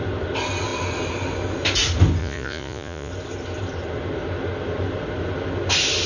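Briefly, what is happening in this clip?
M7 railcar toilet flushing.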